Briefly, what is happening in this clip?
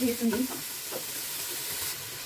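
Minced mutton sizzling as it fries in vanaspati ghee with chopped onions, stirred and scraped with a spatula in the pot.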